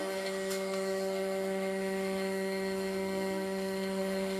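Single-bucket milking machine's electric motor and vacuum pump running, a steady hum with faint regular ticks above it.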